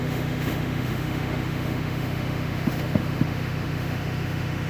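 Steady low mechanical hum, with a few faint clicks about three seconds in.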